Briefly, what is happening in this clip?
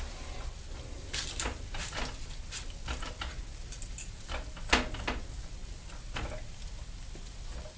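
Metal spoon spreading ketchup over the tops of hot meatloaves on baking sheets, with scattered small clicks and scrapes as the spoon touches the meat and the pans.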